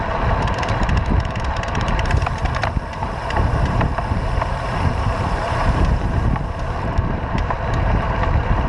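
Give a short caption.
Steady wind rumble on the microphone of a camera mounted on a moving road bike.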